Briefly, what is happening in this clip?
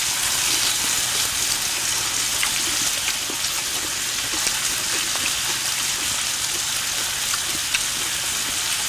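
Marinated meat sizzling on a round grill pan over a portable butane gas stove: a steady hiss with scattered small pops and crackles.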